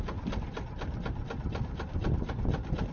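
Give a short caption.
A small fishing boat's engine runs steadily under way while trolling, with a fast, even beat of firing strokes and a steady hum.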